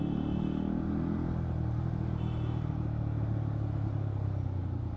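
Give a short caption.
Yamaha MT-15's single-cylinder engine through its loud exhaust, running on light throttle in slow traffic, heard from the rider's helmet.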